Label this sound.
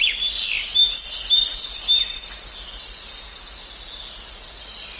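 birds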